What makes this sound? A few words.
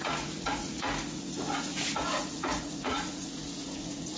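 frying pan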